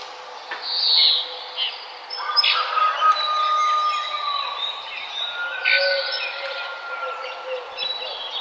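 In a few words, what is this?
birds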